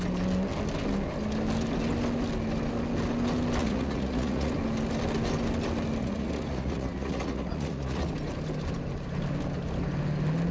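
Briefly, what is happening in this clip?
Off-road rally car engine heard on board at speed over rough tracks, its revs rising and falling and stepping through the gears. Frequent knocks and rattles from the rough ground run underneath.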